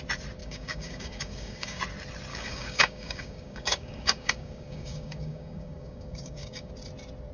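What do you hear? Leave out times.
Paper handling: sticker-book pages rustling and turning and a sticker being peeled from its sheet, with scattered small sharp clicks and taps of paper against the planner.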